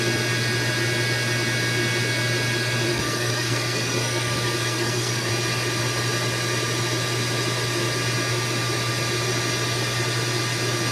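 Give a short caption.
Steady hum of running electric pump motors: a deep constant drone with several thin steady whining tones above it.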